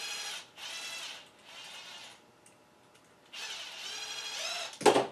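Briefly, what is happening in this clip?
Handheld power drill driving screws in several short runs, its motor whine rising in pitch as each run starts.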